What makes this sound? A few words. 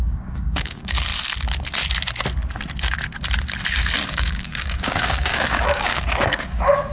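handling noise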